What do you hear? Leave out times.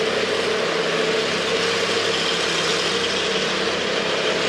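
Car engine idling steadily: a constant low hum with an even hiss over it, unchanging throughout.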